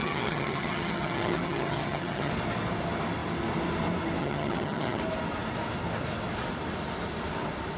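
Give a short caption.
Train rolling past on the rails, its wheels squealing and clattering over the track, steady throughout.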